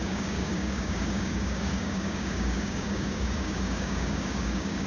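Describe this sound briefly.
Loud, steady rush of churning water from an artificial standing surf wave close to the microphone, with a constant low hum underneath.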